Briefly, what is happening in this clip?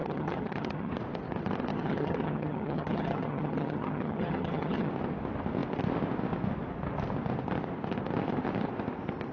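Fireworks display: a dense, continuous barrage of rapid bangs and crackling from bursting shells.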